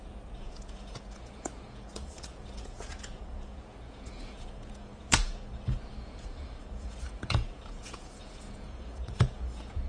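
Hockey trading cards being handled and set down on stacks on a desk: faint rustling with a few sharp taps, the loudest about five and a half seconds in. A low steady hum runs underneath.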